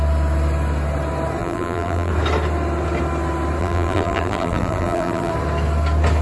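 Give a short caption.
Kobelco excavator's diesel engine running as it digs, with a steady whine above the deep engine hum and a few sharp metal clanks.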